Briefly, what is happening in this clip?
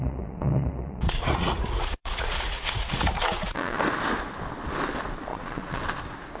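Bull moose moving through dense brush, with branches cracking and snapping and hooves thudding in a quick, irregular run.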